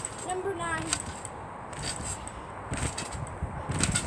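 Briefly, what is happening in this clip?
A child bouncing on a trampoline.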